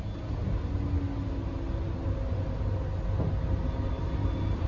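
Scania K320UB hybrid bus heard from inside the cabin: a steady low drivetrain rumble, with a faint thin tone above it through the middle.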